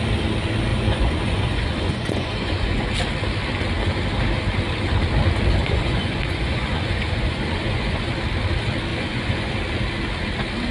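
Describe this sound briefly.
Car driving, heard from inside the cabin: a steady low engine and road rumble with tyre noise, and a few light clicks and rattles scattered through it.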